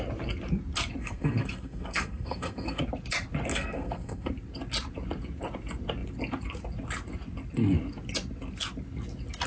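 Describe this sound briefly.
Close-up mouth sounds of a person chewing food from a seafood boil, with frequent small wet clicks and smacks.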